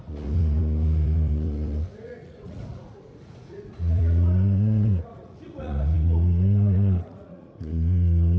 Kinshasa, RDC - The last breath of a cow (Kinshasa, Congo)
The last breath of a cow in a slaughterhouse of Kinshasa.
Recorded by a MS setup Schoeps CCM41+CCM8 on a 633 Sound Devices Recorder
May 2018, Kinshasa, RDC
GPS: -4.372435 / 15.359457